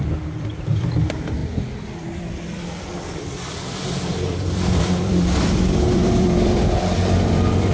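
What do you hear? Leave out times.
A motorboat engine running as the boat passes close at speed.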